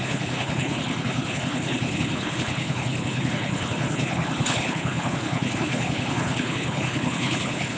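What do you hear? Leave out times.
Concrete mixer with a loading hopper running steadily, its engine holding an even speed while the drum turns.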